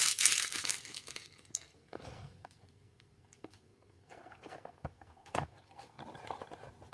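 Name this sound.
cellophane wrap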